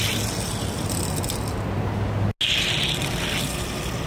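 Die-cast toy car rolling down an orange plastic Hot Wheels track, a light rolling rattle over a low background hum, with a short break in the sound about halfway through.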